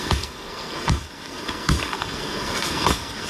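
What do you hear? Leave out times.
Blade chopping into the trunk of a dry areca palm.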